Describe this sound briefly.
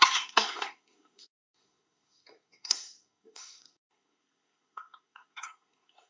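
Irregular clicks, knocks and light rattles of plastic parts being handled and fitted together: an electric pencil sharpener's motor mount, battery pack and plastic gears going into its plastic case.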